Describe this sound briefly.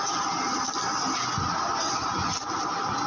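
Heavy silver anklets with small bells and silver toe rings jingling in scattered small metallic clinks as the feet move, with a few soft thumps and a steady hum underneath.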